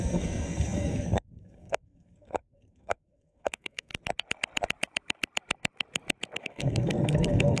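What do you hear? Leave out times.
Underwater sound of a diver working on the seabed.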